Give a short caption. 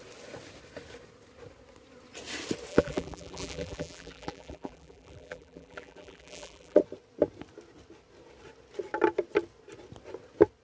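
Honeybees buzzing steadily around a wooden hive box while a comb is being hived, with scattered sharp knocks and rustles from hands handling the wooden frame and box.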